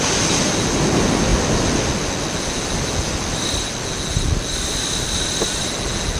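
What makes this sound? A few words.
ocean surf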